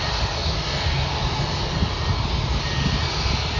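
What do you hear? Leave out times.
Airbus A320's twin jet engines running at low taxi power as the airliner taxis past, a steady high whine over a low rumble.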